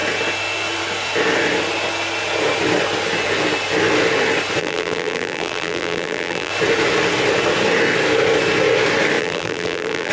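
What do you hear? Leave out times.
Electric hand mixer running with a steady motor hum, its beaters creaming butter and caster sugar in a plastic bowl.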